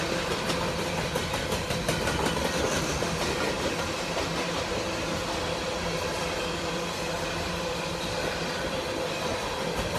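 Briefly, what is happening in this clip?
Freight train of hopper cars rolling past at close range: a steady rumble of steel wheels on the rails with rhythmic clickety-clack as the wheels cross rail joints.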